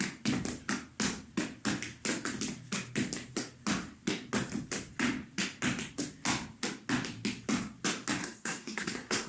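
Zapateo footwork: hard-soled shoes striking a wooden floor in a quick, uneven rhythm of heel and toe taps, about four strikes a second, as a variant of a basic pasada is danced. The taps stop just before the end.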